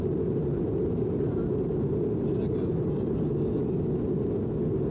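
Steady cabin noise of an Airbus A220 airliner: a low, even rush of airflow and its Pratt & Whitney geared turbofan engines, unchanging throughout.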